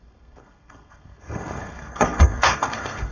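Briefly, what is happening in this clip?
Irregular bursts of knocking, rubbing and sliding as the parts of an OX CNC router (aluminium extrusion frame, gantry and carriage) are handled and moved.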